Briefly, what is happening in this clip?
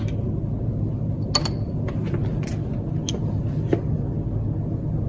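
Scattered light clicks, taps and small rattles of a screwdriver and the parts of an electric scooter's handlebar and brake lever being worked on and handled, with a few sharper knocks, over a steady low hum.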